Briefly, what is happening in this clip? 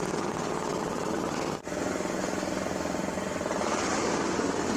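Poulan riding lawn mower's engine running steadily at high throttle as it drives through shallow floodwater.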